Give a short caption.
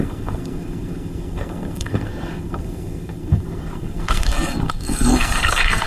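Fishing boat on open water.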